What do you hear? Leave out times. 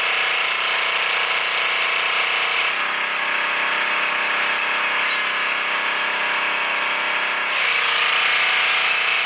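Duromax 2700 PSI gas pressure washer's 5 HP engine running steadily while the foam cannon sprays with a steady hiss.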